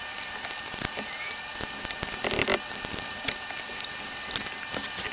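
Hands rustling and pressing pickup-truck floor carpet and trim back into place along the door sill, with scattered soft clicks and scuffs that grow busier and louder near the end.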